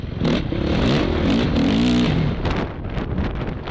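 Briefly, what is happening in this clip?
2006 Honda CRF450R's four-stroke single-cylinder engine with an FMF full exhaust system, revving up and down over and over as the dirt bike is ridden through sand. Wind buffets the microphone over it.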